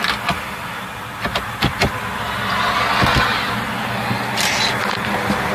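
Scattered light clicks and knocks over a faint steady hum inside a car cabin.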